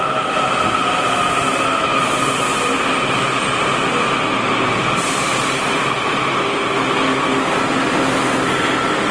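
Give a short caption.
Kawasaki 7000-series Metrorail train slowing into the station.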